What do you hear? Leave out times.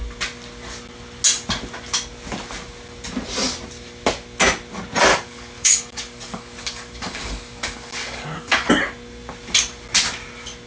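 Hand tools working metal on a Ford 351 Cleveland V8's front accessory drive while the V-belt brackets and pulleys are unbolted. Scattered clinks and knocks come first.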